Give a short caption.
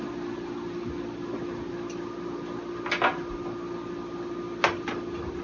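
Steady mechanical hum in a small room.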